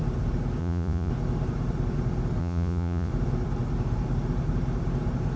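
Cadillac STS V8 engine idling steadily, a low even hum heard from inside the cabin.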